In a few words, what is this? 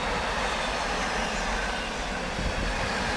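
freight train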